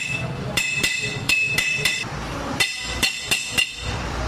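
A hammer taps a steel pipe used as a drift to press a motorcycle steering-head ball race (bearing cup) into place. There are about ten blows in quick groups of one to four, and each leaves a short, ringing metallic tone from the pipe.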